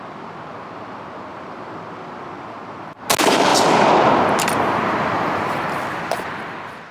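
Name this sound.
shotgun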